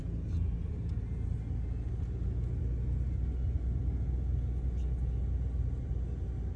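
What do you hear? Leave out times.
Car driving along a winding road, heard inside the cabin: a steady low rumble of engine and tyres.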